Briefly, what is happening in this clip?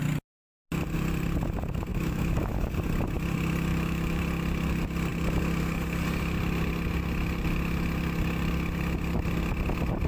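Engine of a road vehicle running steadily as it travels along, a constant low hum with road noise over it.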